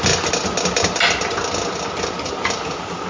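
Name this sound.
lamp base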